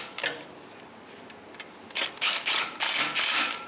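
Socket ratchet clicking in quick runs while bolts are tightened down: a short run at the start, then a longer run from about two seconds in.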